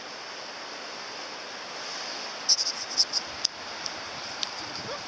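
Steady outdoor hiss of wind and open air, with a quick run of sharp clicks and knocks about two and a half seconds in and a single click about four and a half seconds in.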